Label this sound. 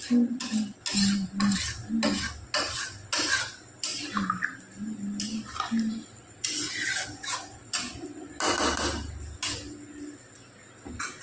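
spatula in pan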